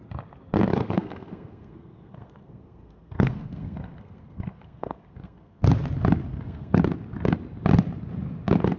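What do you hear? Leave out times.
Fireworks going off: irregular sharp booms, each trailing off in an echo.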